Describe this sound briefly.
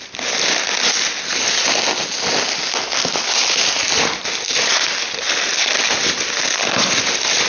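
Packaging being handled and pulled off a steel dip attachment: a continuous, irregular rustle with many small crackles.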